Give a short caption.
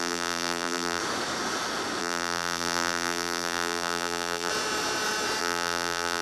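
HobbyZone Delta Ray RC plane's electric motor and propeller whining in flight, heard from the camera mounted on the airframe, over a rush of wind.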